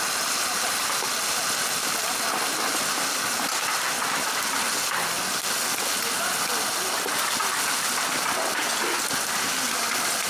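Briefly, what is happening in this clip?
Pan of pumpkin sizzling as it fries over an open wood fire.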